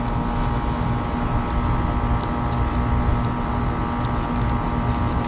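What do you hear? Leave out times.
Fillet knife working along a spotted sea trout's backbone, a few faint scratchy ticks as the blade meets the bones, over a steady machine hum.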